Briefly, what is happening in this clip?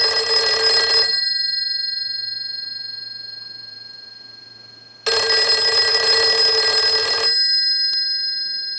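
Western Electric 302 telephone's bell ringer ringing in on a ring cycle sent from a test analyzer.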